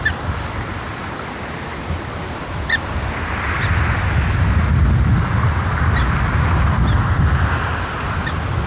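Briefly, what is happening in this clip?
Wind gusting on the microphone in slow swells.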